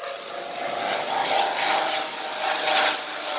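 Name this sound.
aircraft engine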